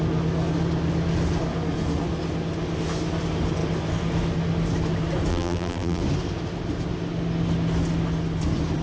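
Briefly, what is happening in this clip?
Mercedes-Benz Citaro C2 Hybrid city bus standing at a stop with its engine idling: a steady low hum with a constant drone that drops out briefly a couple of times.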